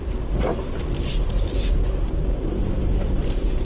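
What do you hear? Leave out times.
Car driving at low speed, heard from inside: a steady low engine and road rumble, with a few light clicks and rattles now and then.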